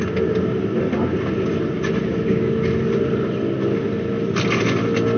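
A steady low mechanical hum, like an engine or motor running, with a brief hiss and a few faint ticks about four and a half seconds in.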